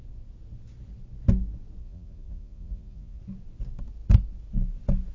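Handling noise from a camera being carried and repositioned: a low rumble with several sharp knocks and bumps, the loudest about a second in and again about four seconds in, with a few more close together near the end.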